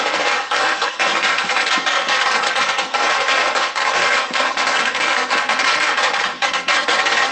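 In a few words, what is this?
firecrackers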